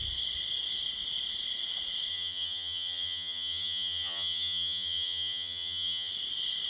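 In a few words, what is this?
crickets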